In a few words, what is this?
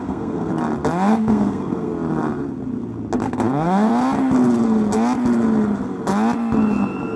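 car engine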